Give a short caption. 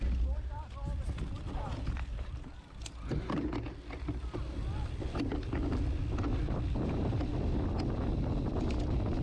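Wind buffeting an action camera's microphone as a cyclocross bike rides over a grass course.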